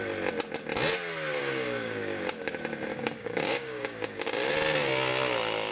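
Motorcycle engine revved in repeated blips, each rev sliding back down in pitch, with sharp crackles between them. A longer, wavering rev comes near the end before it dies away.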